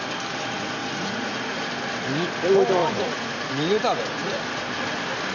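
Steady running noise of fish-processing machinery, with a man's voice speaking briefly about halfway through.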